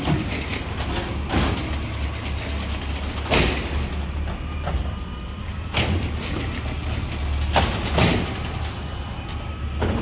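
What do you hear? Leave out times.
2011 Autocar garbage truck with an Amrep automated side-loader body working a route.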